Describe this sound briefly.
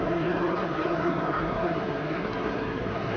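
Canadian Pacific coal train rolling past with a steady rumble of wheels on rail.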